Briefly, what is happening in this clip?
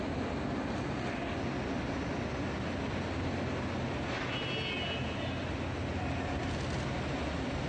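Vintage cars driving past one after another in a slow procession, their engines making a steady low rumble over road and crowd noise.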